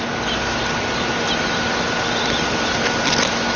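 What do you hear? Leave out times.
Steady outdoor background hum and hiss.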